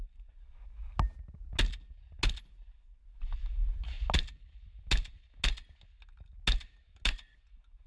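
Shotgun fired from a car's open doorway, about eight loud single shots in quick, uneven succession, mostly well under a second apart, with a couple of fainter sharp cracks between them.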